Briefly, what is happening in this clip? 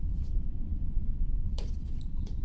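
Low, steady rumble of wind, heard muffled as if through thick walls, swelling and easing slowly, with scattered sharp clicks over it.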